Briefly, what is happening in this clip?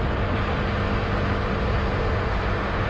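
Husqvarna Svartpilen 401's single-cylinder engine, on its stock exhaust, running steadily at cruising speed inside a road tunnel, with wind and tyre rush.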